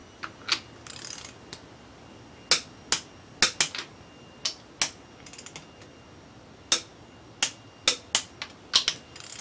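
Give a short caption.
Hand ratchet clicking in short irregular runs of sharp clicks as cylinder head bolts are run down on a V6 engine block.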